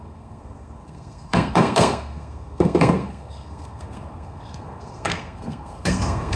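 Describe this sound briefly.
Mallet striking a narrow chisel chopping out waste in softwood spruce, in sharp wooden knocks.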